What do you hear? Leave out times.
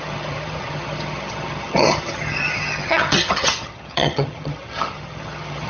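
Metal cocktail shaker and glassware handled on a stone counter during a pour that goes astray.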